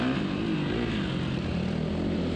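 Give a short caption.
Motocross bike engine revving hard and easing off again and again.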